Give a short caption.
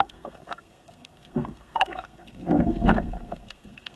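Underwater sound on a freediver's action camera: water rushing past the housing in uneven surges, with scattered clicks and knocks and a faint steady hum.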